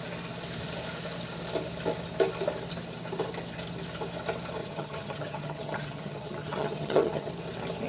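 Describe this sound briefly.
Breaded catfish sizzling steadily in the hot oil of a countertop electric deep fryer, with scattered light clicks of metal tongs against the wire fry basket as the pieces are turned.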